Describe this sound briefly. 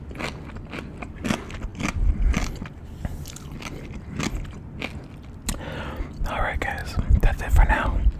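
Close-miked chewing of a mouthful of seaweed salad: a quick run of wet mouth clicks and smacks.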